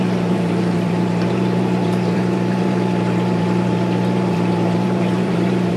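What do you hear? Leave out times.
Steady hum of a reef aquarium's pumps over a constant wash of circulating water, unchanging throughout.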